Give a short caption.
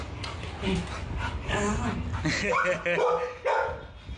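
Pit bull-type dog whining and yipping.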